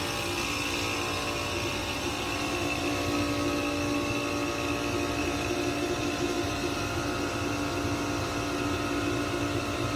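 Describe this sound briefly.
Copeland scroll compressor unit starting up after its high-pressure switch is reset.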